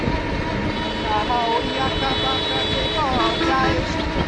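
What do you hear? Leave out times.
Road traffic heard from an open vehicle moving along a road: steady road and engine noise.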